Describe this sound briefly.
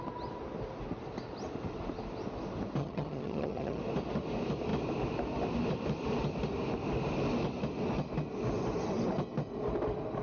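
Odakyu 1000 series electric train passing close by on the Hakone Tozan line.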